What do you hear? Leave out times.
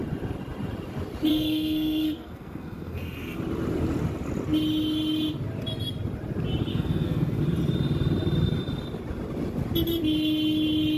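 Busy city street traffic heard from a moving motorbike: steady engine and road noise.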